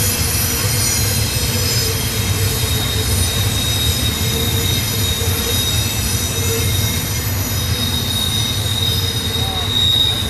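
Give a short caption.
Freight train passing on a tight curve, its wheels squealing steadily against the rail over the low rumble of the rolling cars.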